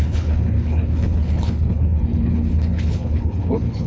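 Steady low mechanical hum of a running engine, unchanging throughout.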